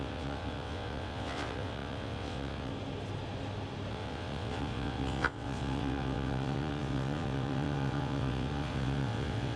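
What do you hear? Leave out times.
Steady low hum of kitchen ventilation over onions sizzling in a frying pan on a gas burner.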